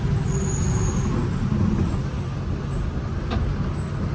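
A KSRTC Sarige bus running on the road, its diesel engine and road noise making a steady low rumble. A brief high whine comes in the first second, and there is a sharp click near the end.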